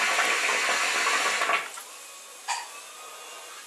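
A hookah being drawn through its hose: a steady bubbling from the water in the base lasts just under two seconds and then stops, leaving near quiet while the smoke is held.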